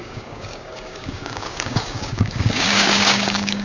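Dry fallen leaves rustling and crunching as a hand reaches into the leaf litter to pick a mushroom, with scattered small crackles at first and a louder rustle about three seconds in. A steady low hum starts shortly before the end.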